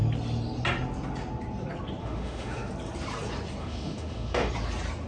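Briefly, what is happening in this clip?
Metal utensils and dishes clanking.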